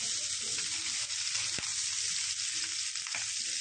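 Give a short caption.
Food sizzling steadily as it fries in a pan, with a few light knocks scattered through.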